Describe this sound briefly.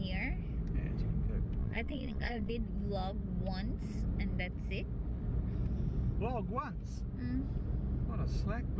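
Car cabin road and engine noise while driving, a steady low rumble, with a person talking over it.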